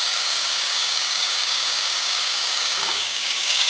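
Vegetables sizzling steadily in a hot frying pan. About three seconds in there is a light knock, then a louder uneven scraping rattle as the pan is lifted off the burner.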